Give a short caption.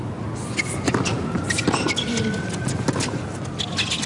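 A tennis rally on court.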